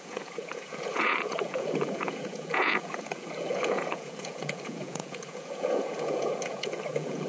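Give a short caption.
Muffled underwater wave surge and water movement picked up through a GoPro's waterproof housing, rising and falling unevenly.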